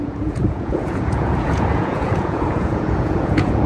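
Steady low wind noise on the microphone over distant road traffic, with a few light clicks of footsteps on pavement.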